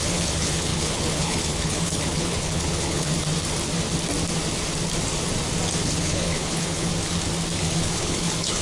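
Bread rolls deep-frying in hot oil in a pan: a steady sizzle, with a few light clicks near the end.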